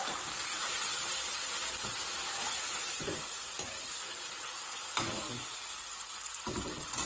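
Curry sizzling in a metal pan while a metal spoon stirs it, scraping the pan, with two sharp clicks of spoon against pan about three and a half and five and a half seconds in. The gravy has cooked down until its oil has risen to the top, so the curry is frying in that oil.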